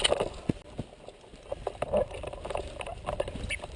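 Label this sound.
wind noise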